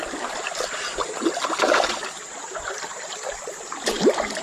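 Fast-flowing river water rushing, with splashes from a hooked hampala barb thrashing at the surface, loudest about two seconds in and again about four seconds in.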